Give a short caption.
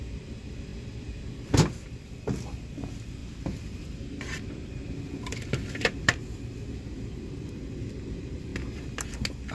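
Steady low mechanical hum with scattered sharp clicks and knocks.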